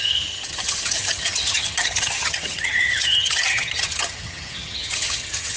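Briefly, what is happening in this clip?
Dry sticks and twigs clattering and crackling as a small kindling fire is stacked and lit, with birds chirping now and then.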